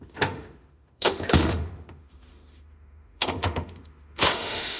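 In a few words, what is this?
impact driver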